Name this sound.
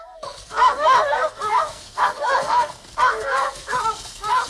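dog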